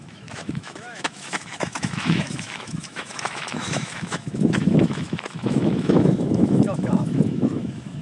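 A dog growling in play, a rough low rumble that builds to its loudest in the middle and dies down near the end, with a few scattered clicks.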